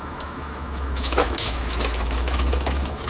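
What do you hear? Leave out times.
Small clicks, taps and rattles of the partly stripped camcorder's metal chassis, boards and screws being worked by hand.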